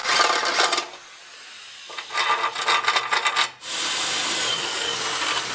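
Ryobi drill spinning a step drill bit through the car's hood panel. It cuts in short bursts, then runs steadily from about three and a half seconds in.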